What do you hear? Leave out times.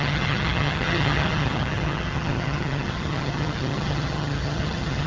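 Heavy rain and road traffic.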